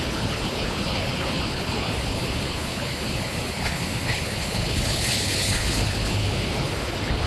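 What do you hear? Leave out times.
A rain-swollen stream in flood, its fast brown water rushing with a steady hiss.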